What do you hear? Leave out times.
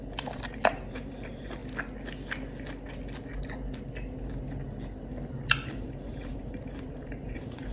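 Crunchy low-carb taco shell being bitten and chewed: a steady run of crisp crackles.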